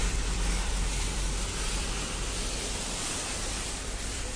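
Steady, loud rushing noise of wind and road noise from a moving vehicle, with a low rumble that fades out about two and a half seconds in.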